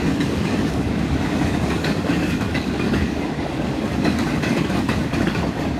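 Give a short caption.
Freight train's loaded flatcars rolling past: a steady rumble of steel wheels on the rails with a run of clicks as the wheels cross rail joints.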